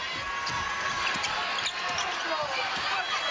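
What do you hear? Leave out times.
Basketball bouncing on a hardwood court during live play, with sneakers squeaking in short high squeals throughout, over the steady noise of an arena crowd.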